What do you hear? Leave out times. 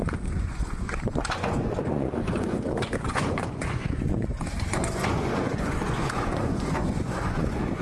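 Skateboard wheels rolling over rough concrete, a continuous rolling rumble with scattered knocks and clacks from the board.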